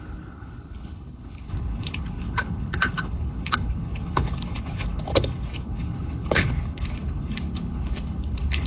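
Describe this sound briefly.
Plastic wiring-harness connectors and corrugated plastic wire loom being handled and snapped together: a string of irregular sharp clicks and rattles.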